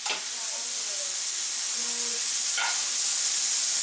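Skillet of sautéed peppers, onions and mushrooms sizzling steadily while it is served out, with two light clacks of the serving tongs against the pan.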